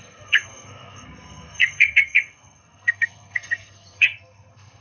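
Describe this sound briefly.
Yellow-vented bulbul (trucukan) calling.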